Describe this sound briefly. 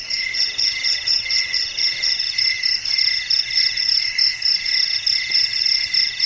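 Night chorus of crickets and other insects.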